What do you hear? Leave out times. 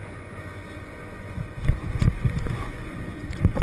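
A quiet steady hum.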